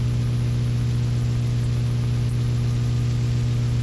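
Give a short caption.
Loud steady hum with a layer of hiss, unchanging.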